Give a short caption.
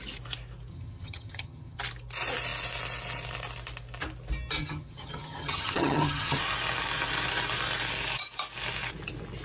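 Kitchen work sounds. A wooden spoon stirs cubes of taro in a steel pot, clicking and knocking. Later comes water running at a stainless steel sink, with clinks of a metal strainer and bowl.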